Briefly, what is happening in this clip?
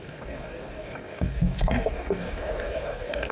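Muffled underwater pool sound through a submerged camera.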